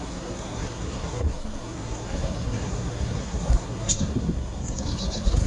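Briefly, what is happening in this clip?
Wind rumbling steadily on the microphone.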